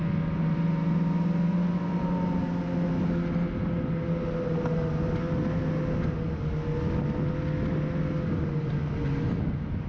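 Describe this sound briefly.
Engine of a moving vehicle running steadily under way, its pitch rising and falling gently with the throttle, over a steady rush of wind and road noise.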